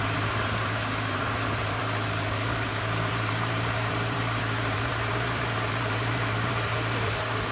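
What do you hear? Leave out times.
Long-tail boat engine running steadily at cruising speed, a loud, even drone heard from aboard close to the engine.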